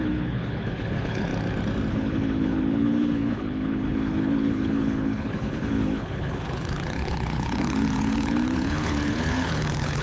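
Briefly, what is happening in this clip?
KTM enduro dirt bike's engine being ridden along a dirt track, revving up and down as the rider works the throttle.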